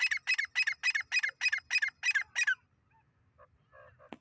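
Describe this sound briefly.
Female grey francolin calling.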